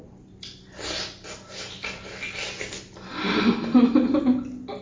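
Close-up eating sounds of a woman chewing pork trotter and noodles: wet smacks and clicks of the mouth. From about three and a half seconds in comes a loud, drawn-out hummed "mmm" of enjoyment that bends in pitch.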